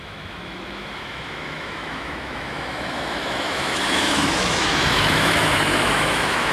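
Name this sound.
car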